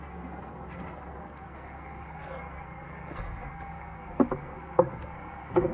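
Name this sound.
paddle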